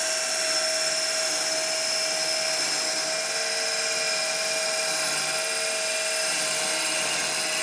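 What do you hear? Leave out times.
Abrasive belt pipe notcher grinding a steel pipe: a steady motor whine with a hissing grind of metal on the abrasive belt.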